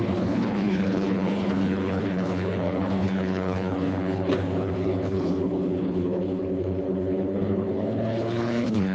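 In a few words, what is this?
motorcycle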